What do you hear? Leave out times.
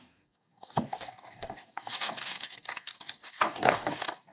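Page of a picture book being turned by hand: paper rustling and sliding, with a few small knocks.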